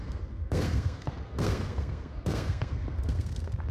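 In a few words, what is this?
fireworks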